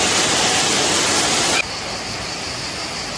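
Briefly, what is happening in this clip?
Steady rush of water from a shallow stream running over rocks.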